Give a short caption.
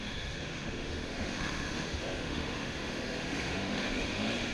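Enduro motorcycle engine being ridden hard, its pitch rising and falling as the throttle opens and closes, with a few sharp knocks along the way.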